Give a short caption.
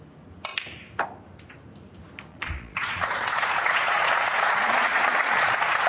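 Snooker balls clicking as shots are played.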